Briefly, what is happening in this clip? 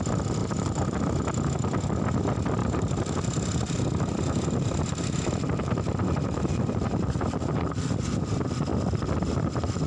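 Steady engine and road noise of a moving vehicle, heard from on board while it travels along a paved road.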